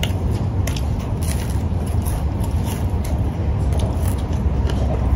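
Crisp, charred thin pizza crust crunching as it is eaten: a string of small sharp crackles over a steady low hum.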